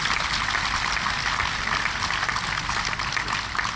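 Audience applauding: many hands clapping steadily, dying down near the end.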